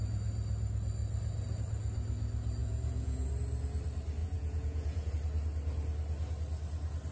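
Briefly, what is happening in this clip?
Diesel locomotive hauling a passenger train past.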